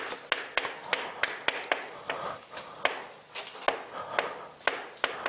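Chalk on a blackboard as boxes and a character are drawn: sharp taps, irregular at about three a second, as each stroke lands, with scratching between them.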